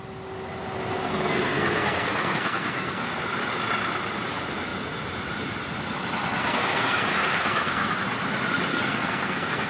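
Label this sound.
freight train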